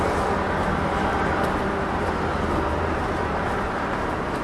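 Town street ambience: a steady low mechanical hum over a constant wash of background noise, the hum easing off a little about halfway through, with a few faint ticks.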